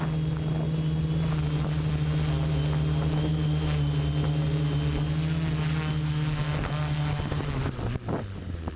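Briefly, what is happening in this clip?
Quadcopter drone's electric motors and propellers buzzing steadily in a low hover, heard from a camera mounted on the drone, with a thin high whine above the buzz.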